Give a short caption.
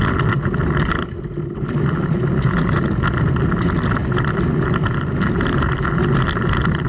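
A kayak's hull pushing through thin ice on a creek.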